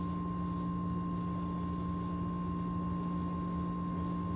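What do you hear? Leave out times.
Gas brazing torch burning steadily with an even hiss while copper refrigerant lines on a replacement air-conditioner compressor are heated, over a constant machine hum with a thin high whine.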